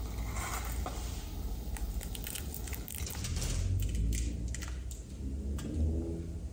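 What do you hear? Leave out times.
Whole spices (cinnamon sticks and cloves) dropped by hand into a large aluminium pot of water, and wooden spice bowls handled, giving scattered small clicks and taps over a low steady rumble.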